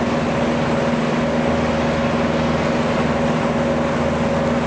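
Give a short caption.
Outboard motor running steadily under way, a constant hum with no change in speed, over the rush of water and wake along the boat's hull.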